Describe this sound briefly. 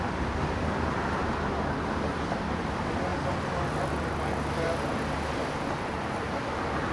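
Steady background traffic noise: a continuous low rumble with hiss, unchanging throughout.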